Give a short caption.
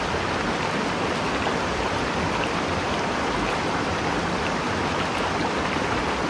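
Mountain headwater stream running over rocks and a small cascade into a pool: a steady rushing of water that holds even throughout.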